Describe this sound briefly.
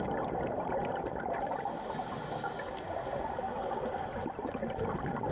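Muffled underwater gurgling and water noise picked up by a dive camera, the kind made by a scuba diver's regulator bubbles, with a few sharp clicks.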